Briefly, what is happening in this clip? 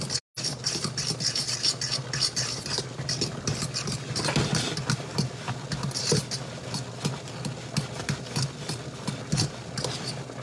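Metal spoon stirring thick, boiling corn grits in a stainless steel pot, with frequent scraping and sharp clicks of the spoon against the pot's sides. A steady low hum runs underneath.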